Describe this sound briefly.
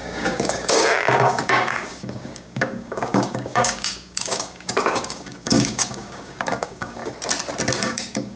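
Sealed cardboard card boxes being cut open and handled: a box cutter slitting the seal and wrapping, amid irregular clicks, scrapes, rustling and light knocks of boxes on a glass tabletop.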